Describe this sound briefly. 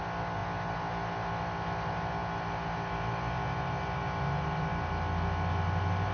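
Air compressor running steadily with a whirring motor hum while a pickup tire is aired up through an air chuck on its valve stem.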